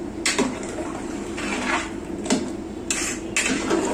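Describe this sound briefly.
A metal ladle scrapes and taps against the inside of an aluminium cooking pot as a thick curry is stirred.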